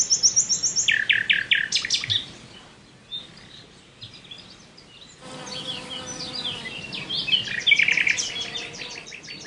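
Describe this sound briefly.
Wild songbirds singing: varied phrases of chirps and fast trills, with short pauses between phrases.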